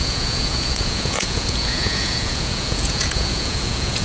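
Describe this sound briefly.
Wood campfire crackling.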